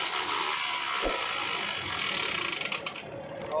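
A steady rushing hiss inside a truck cab starts suddenly and fades after about three seconds, with a single click about a second in.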